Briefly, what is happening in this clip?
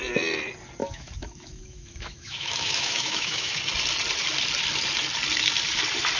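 Water from an outdoor tap gushing into a plastic basin where meat is being washed by hand.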